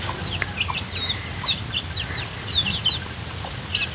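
Young chicks peeping: a continuous run of short, high-pitched cheeps, several a second, mostly dropping in pitch.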